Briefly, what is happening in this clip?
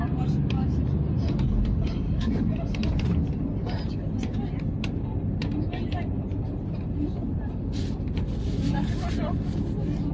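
Inside the cabin of a moving MAZ-203 low-floor city bus: a steady engine and road drone with scattered rattles and knocks from the body and fittings.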